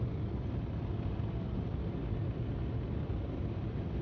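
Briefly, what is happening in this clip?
Automatic car wash machinery running, a loud, steady roar heard from inside the car's cabin.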